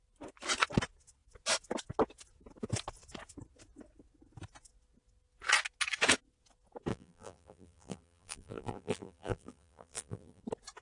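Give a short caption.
Hands taking apart an Anet A6 3D printer's frame, played back sped up.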